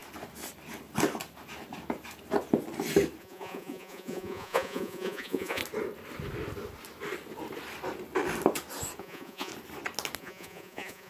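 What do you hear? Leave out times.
Rottweiler panting and gnawing at a football to work a hidden treat out of it, with irregular knocks and scrapes from the ball.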